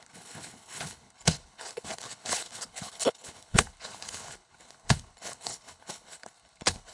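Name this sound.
chopping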